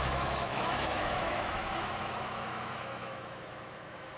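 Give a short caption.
Vintage double-decker buses driving past one after another, their diesel engines running.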